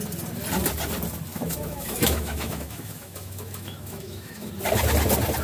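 Racing pigeons cooing, with scattered light clicks and two louder low rumbling stretches, one about two seconds in and one about four and a half seconds in.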